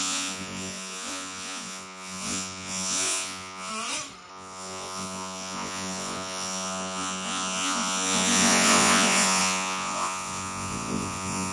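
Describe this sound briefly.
Radio-controlled model cars driving, their motors rising and falling in pitch as they speed up and slow down.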